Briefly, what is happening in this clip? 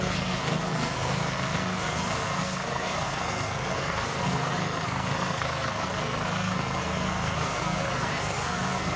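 Air ambulance helicopter running on the ground, its engine and rotor making a steady noise with a low hum.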